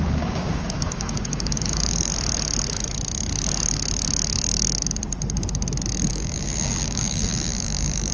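A boat's 350 inboard engine running steadily at low speed, with water rushing along the hull.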